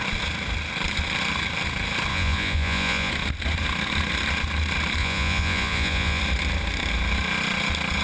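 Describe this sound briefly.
Go-kart engine running hard at racing speed, heard from on board the kart, loud and steady.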